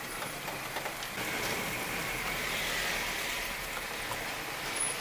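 Steady driving noise heard inside a car's cabin as it rolls slowly over a dirt and gravel lot: the engine running, with tyre noise from the rough ground, a little louder from about a second in.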